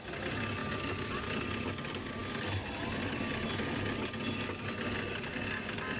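Steady street background noise of traffic and voices, with a brief clatter right at the start.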